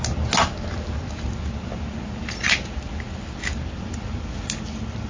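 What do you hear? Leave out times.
Jelly-cube slime squeezed and poked by fingers, giving a few sharp clicks and pops at uneven intervals.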